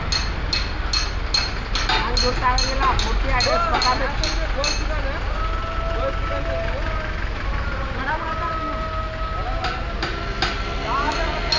India, Karnataka, Bijapur, Upli Buruz, Jar manufacturing, muezzin
Karnataka, India, 8 March 2011, 18:40